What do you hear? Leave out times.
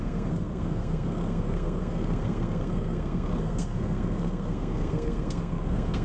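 Tram running along street track, heard from inside the car: a steady rumble of the motors and wheels on the rails, with a few short sharp clicks.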